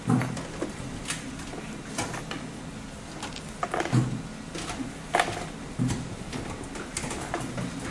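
Broom and dustpan sweeping up shards of a dropped drinking glass on a tiled floor: faint, scattered light clicks and clinks at an uneven pace.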